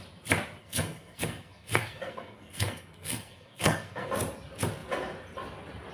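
Kitchen knife chopping cabbage on a thick wooden chopping board: a steady run of knocks about two a second, stopping near the end.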